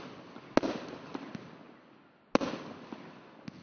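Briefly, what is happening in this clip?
SkyLine 'Extra Power' 30-shot firework cake firing.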